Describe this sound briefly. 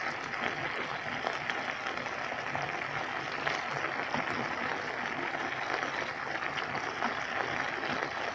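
Macaroni with chicken, carrots and canned stewed meat sizzling in hot oil in a frying pan: a steady hiss with fine crackling.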